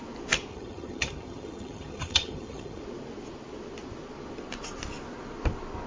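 Tarot cards being handled and laid down: several sharp, scattered clicks and snaps over a steady low room hum.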